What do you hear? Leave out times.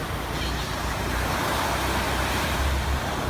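Small sea waves breaking and washing up a sand beach.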